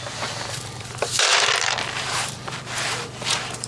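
Dried peas and dry pea chaff rustling in a round wooden hand sieve as they are sieved, with one louder half-second rush about one and a half seconds in and a few softer rustles after it.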